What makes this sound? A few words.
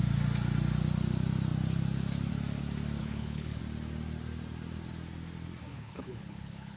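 vehicle engine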